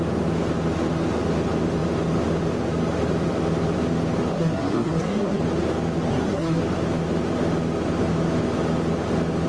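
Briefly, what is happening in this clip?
Steady drone of a Cessna 172's piston engine and propeller in level cruise, heard from inside the cabin.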